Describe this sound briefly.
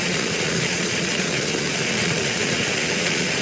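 Handheld gas torch burning steadily, a constant hissing rush of flame played onto a test piece to heat it.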